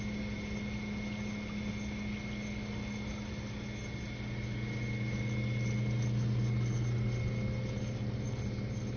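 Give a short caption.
Small-scale ore-processing plant running steadily: hammer mill, conveyor belt and shaker table together make a continuous mechanical hum.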